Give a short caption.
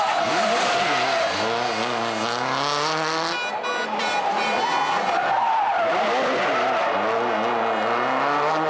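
Subaru Impreza WRC rally cars' turbocharged flat-four engines revving hard through the gears at speed. The pitch climbs and drops back at each shift, over several passes.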